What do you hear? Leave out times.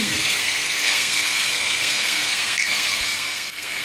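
Fried bulilit and onions sizzling in soy sauce in a hot wok.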